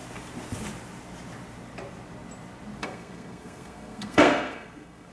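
Diesel engine of an MEP-004A military generator being turned over by hand with a breaker bar on the crankshaft pulley: a few light ticks and clicks, then one short, loud metallic clank about three-quarters of the way through. The engine turns over easily, with nothing seized.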